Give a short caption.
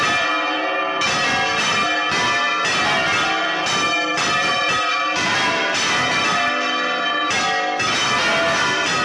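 Several church bells in a bell tower rung by hand from ropes.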